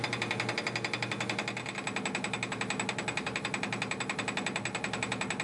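Fly cutter on a South Bend 10K lathe taking a pass across an aluminium bar: an even, fast rattle of the single cutter striking the metal about ten times a second, over a steady low hum.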